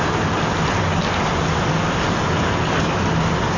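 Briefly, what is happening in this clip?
Steady heavy rain falling and hitting surfaces, with scattered drops ticking, over a steady low hum.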